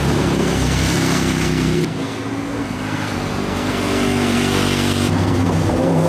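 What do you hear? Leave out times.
Several maxi-scooter and motorcycle engines revving and accelerating away, their pitch rising and falling with the throttle.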